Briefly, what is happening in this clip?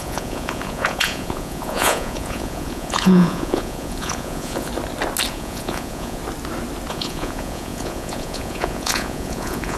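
Close-miked chewing of crispy boneless fried chicken and pickled radish cubes.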